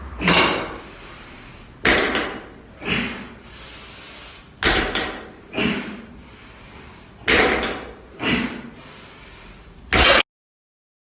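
Plate-loaded A-Unit Pentagon Bar on a landmine knocking and clanking through frame deadlift reps: about eight sharp metallic knocks, mostly in pairs about a second apart. The last knock, near the end, is the loudest, and the sound then cuts off abruptly.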